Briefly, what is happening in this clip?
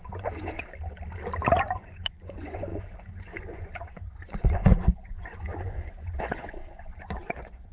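Shallow water sloshing and gurgling close to the microphone in irregular splashes, with a low rumble underneath. There are sharp knocks throughout.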